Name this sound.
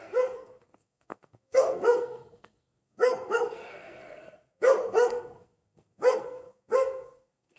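dog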